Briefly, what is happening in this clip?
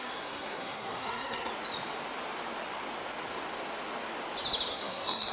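Small birds chirping.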